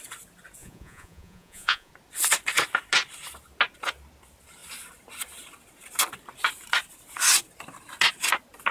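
A sheet of printed paper being folded and creased by hand along its dotted fold lines: a run of sharp crackles and rubbing of paper, starting about one and a half seconds in and stopping shortly before the end.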